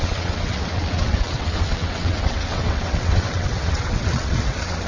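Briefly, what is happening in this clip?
Small water jets of a shallow plaza fountain splashing into the basin, a steady rush of water, with wind rumbling on the microphone.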